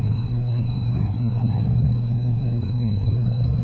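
Steady low hum with a faint steady high-pitched tone, the room's background noise, and a few faint rustles of a card being handled in its plastic sleeve.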